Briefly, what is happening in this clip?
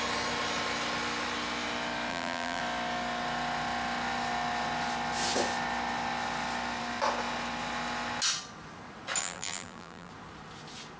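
Ascaso Dream Up V2 espresso machine's pump running with a steady hum, pushing hot water through the portafilter into the cups to preheat them.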